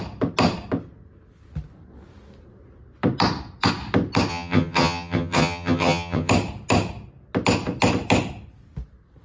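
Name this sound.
hammer tapping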